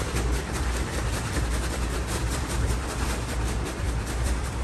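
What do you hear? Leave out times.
Salt-and-pepper rub rattling in a shaker jar, shaken in quick, repeated strokes.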